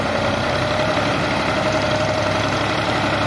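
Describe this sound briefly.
Al-Ghazi tractor's diesel engine running steadily while its hydraulics raise a tipping trolley loaded with sand.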